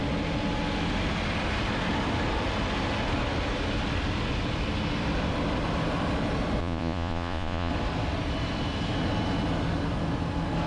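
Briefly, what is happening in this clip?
The 6.6-litre six-cylinder diesel engine of a JCB Fastrac 4220 tractor running steadily while the tractor stands still, with an even low hum.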